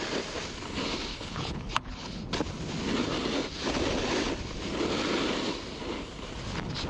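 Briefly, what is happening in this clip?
Wind buffeting the microphone during a snowboard run.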